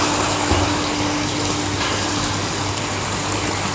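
Water jets from a pool fountain pouring steadily into a swimming pool, a continuous gushing, with a steady low hum underneath.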